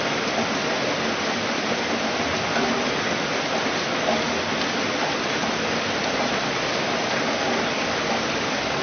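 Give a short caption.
Heavy rain falling steadily, a dense, even wash of drops with no let-up.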